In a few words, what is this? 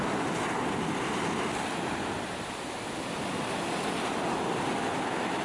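sea waves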